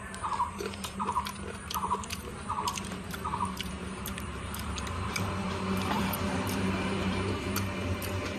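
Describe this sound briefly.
A person chewing slices of raw green mango: many small crisp clicks of crunching.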